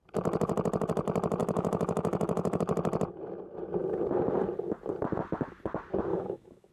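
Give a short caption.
Dye DM13 paintball marker firing rapid strings of shots in several bursts.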